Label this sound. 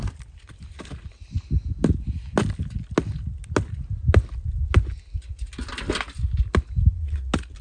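clods in bucket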